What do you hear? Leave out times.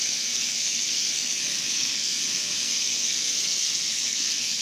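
Steel wire drawing machine running: a steady loud hiss and whir with a low hum underneath.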